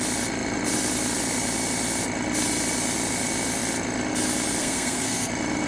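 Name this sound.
airbrush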